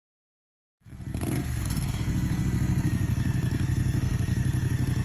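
Moto Guzzi V100 Stelvio's 1042 cc V-twin, breathing through a Mistral Avion X aftermarket exhaust, starts about a second in and settles into a steady idle with an even, lumpy pulse.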